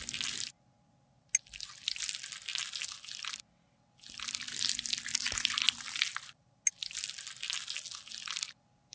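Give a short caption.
A brush and a metal spatula working and scooping soft pink Vaseline Lip Therapy balm out of its tin.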